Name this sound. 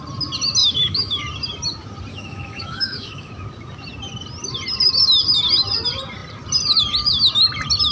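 bird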